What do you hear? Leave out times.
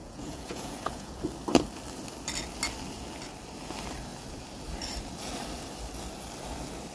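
Fish sizzling on a wire grill over oak-wood embers as it is basted with sauce.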